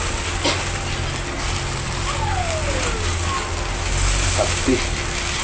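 Chicken heart skewers sizzling over glowing charcoal: a steady hiss with a couple of faint clicks, and a few faint falling whistle-like tones.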